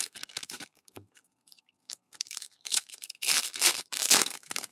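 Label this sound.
card pack wrapper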